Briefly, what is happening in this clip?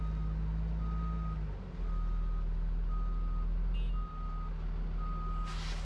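Dump truck backing up.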